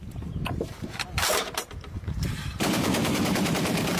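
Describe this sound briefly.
Tripod-mounted heavy machine gun firing long sustained bursts of automatic fire.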